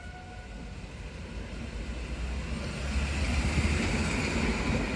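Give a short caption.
EN57 electric multiple unit sounds two short horn blasts.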